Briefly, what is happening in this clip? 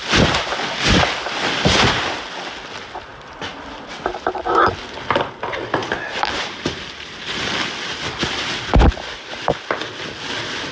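Trash and debris being handled: crackling, rustling and scraping.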